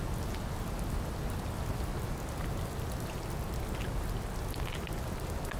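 Steady rain falling, an even rushing noise with a low rumble beneath and scattered individual drops ticking, a few sharper ones near the end.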